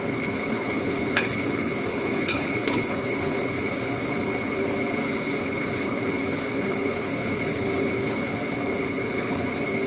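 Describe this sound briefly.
Steady machine hum with a thin high whine from a kitchen appliance running while a lidded wok cooks on the stove.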